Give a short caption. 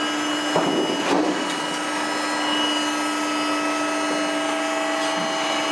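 Hydraulic pump and motor of an Ermak HAP 1270x35 CNC hydraulic press brake running: a steady hum with one constant tone over a hiss.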